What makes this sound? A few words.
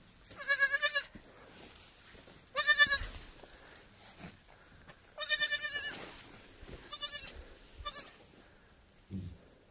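lamb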